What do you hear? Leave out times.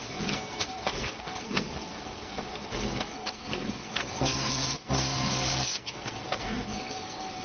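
Plasma cutter cutting metal plate.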